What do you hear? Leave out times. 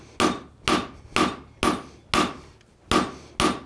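Blacksmith's hand hammer striking a hot steel bar over the anvil horn, drawing it out to a long tapered point.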